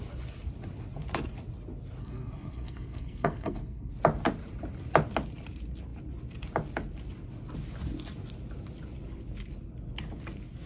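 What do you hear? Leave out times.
Scattered sharp clicks and knocks of cooking tools and metal bungeoppang molds being handled, over a low steady hum.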